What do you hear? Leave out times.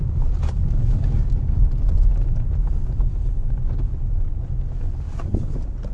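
Low, steady rumble inside the cabin of a Lexus LS 430 driving slowly on a dirt road, with a few faint knocks as the tyres go over bumps.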